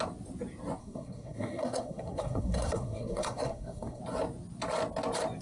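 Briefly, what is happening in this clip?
Irregular mechanical clicks and knocks from hands working equipment on a boat deck.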